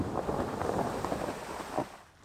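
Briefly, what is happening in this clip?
A Toyota RAV4 Prime plug-in hybrid crossover drives through a muddy puddle.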